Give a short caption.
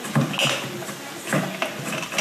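Standard poodle eating dry kibble from a stainless steel bowl.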